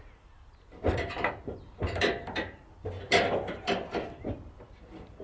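Screwdriver or pliers clicking and scraping against the wiper transmission arm clips inside the sheet-metal cowl of a 1967-72 Chevy C10, prying at the clips. It comes as a series of short clicks and scrapes starting about half a second in.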